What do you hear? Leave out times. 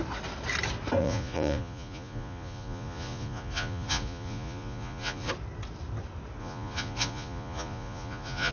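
Metal hand tools clinking on the engine's alternator bracket and pulleys.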